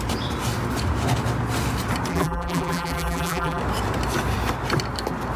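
Paper towels rustling and crinkling as hands tuck them around an engine's oil filter housing, with small irregular crackles over a steady background noise.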